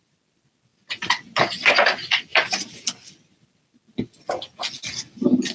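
Short, irregular rustles and clicks of a hardcover book being handled and put down, in two bursts, one starting about half a second in and one in the last second and a half.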